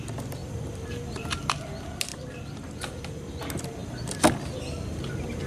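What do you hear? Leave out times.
A few sharp taps and clicks as a white collared dove shifts and steps about on its perch inside a slatted cage.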